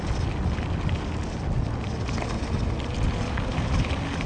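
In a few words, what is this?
wind noise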